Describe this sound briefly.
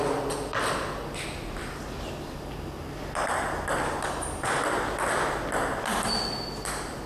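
Table tennis ball clicking off the players' bats and bouncing on the table in two faint rallies.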